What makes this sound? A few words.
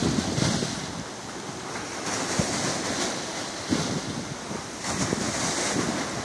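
ocean waves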